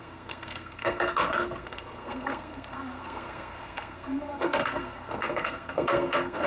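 Small glass pipe clicking and knocking against a plastic tub as hands push it under effervescent cleaning solution, with water sloshing. There is a short cluster of knocks about half a second in and a longer run of them from about four and a half seconds in.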